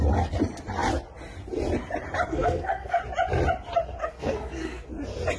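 A dog whining in a quick run of short, high notes in the middle, along with a few dull thumps, while it play-bites and tussles with a person to get him to play.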